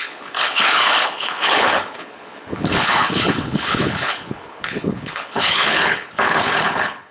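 Cordless screwdriver running in short bursts, driving the screws that fasten a bar handle to a wooden door panel from underneath.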